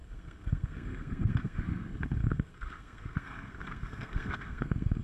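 Wind buffeting a camera microphone outdoors, in irregular low rumbles and gusts with a few knocks, and no engine clearly running.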